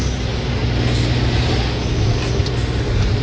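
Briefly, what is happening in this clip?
Peugeot Boxer van's diesel engine running with road noise while driving slowly, a steady low drone heard inside the cab. The engine has just had fresh oil, a new oil filter and a new diesel filter, and the owner notes it sounds smoother.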